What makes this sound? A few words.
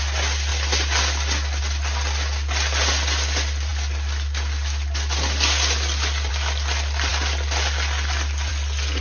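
tin foil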